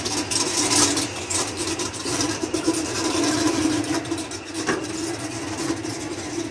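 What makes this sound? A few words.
car engine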